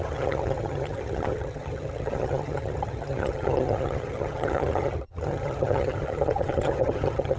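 Small waves lapping and washing against shore rocks in a steady, noisy wash. The sound cuts out for a moment about five seconds in, then several low bumps follow.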